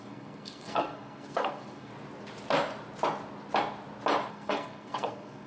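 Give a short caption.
A chef's knife chopping cooked chicken breast on a plastic cutting board.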